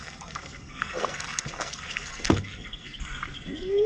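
Light splashing and dripping water as a hooked crappie is reeled up and lifted out of the lake beside a small boat, with scattered clicks and one sharp knock about two and a half seconds in. Near the end a drawn-out voice rises and falls in pitch.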